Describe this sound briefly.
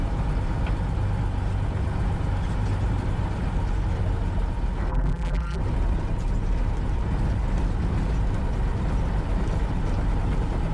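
Unimog U 406's six-cylinder diesel engine running steadily as the truck drives along a gravel forest track.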